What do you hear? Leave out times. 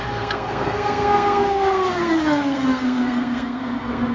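An IndyCar's 2.2-litre twin-turbo V6 passing at speed: a high steady engine note swells.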